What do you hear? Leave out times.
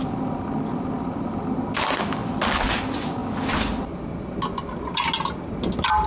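Kitchen handling sounds: plastic packaging crinkling, with clicks and taps.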